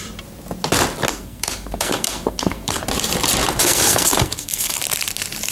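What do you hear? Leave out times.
Paper McDonald's takeaway bag and hamburger wrapper crinkling and rustling as they are handled, with sharp clicks and taps mixed in.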